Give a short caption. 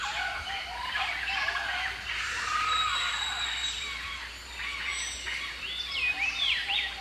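A colony of fruit bats (flying foxes) calling.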